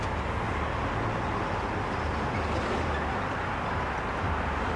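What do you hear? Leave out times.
Tow truck horns honking.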